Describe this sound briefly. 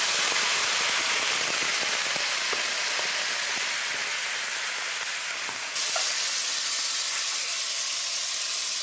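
Rolled beef braciole sizzling in a hot pan of olive oil.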